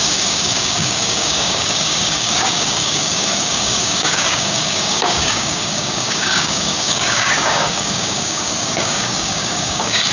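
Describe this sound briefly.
Hot oil sizzling as ground pickle masala is stirred into it in a steel bowl, the steady sizzle slowly dying down.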